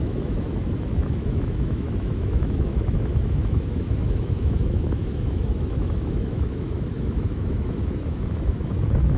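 Wind buffeting the phone's microphone as a steady low rumble, over the wash of ocean surf.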